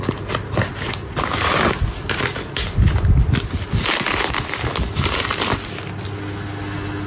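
Padded mailer and soft wrapping crinkling and rustling as hands pull a wrapped item out and unwrap it, in a run of irregular crackles that stops about five and a half seconds in. A faint low hum runs underneath.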